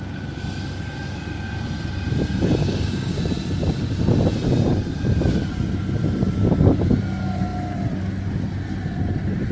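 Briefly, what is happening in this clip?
Engine of a small tracked rice-hauling carrier running steadily as it drives across the harvested paddy loaded with sacks of grain. A faint higher whine drifts slowly in pitch in the background.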